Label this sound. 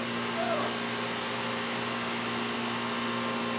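machine hum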